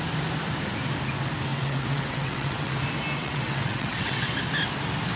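Steady outdoor background: a constant low hum under an even hiss, with a few faint, short high chirps.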